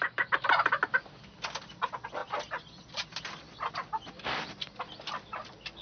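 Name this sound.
rooster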